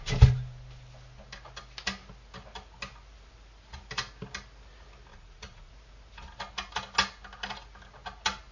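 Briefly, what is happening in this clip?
Irregular light clicks and taps of small metal kit panels, bolts and a small screwdriver being handled and worked together by hand.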